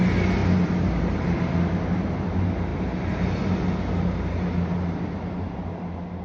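Manchester Metrolink tram running: a steady low hum under a rushing noise, slowly fading over the last few seconds.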